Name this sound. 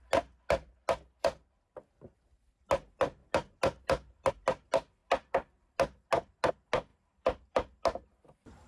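bamboo knocking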